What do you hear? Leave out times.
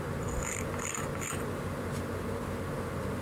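Small round stone rubbed and scraped along the edge of a knapped stone biface, grinding the edge as platform preparation for flaking.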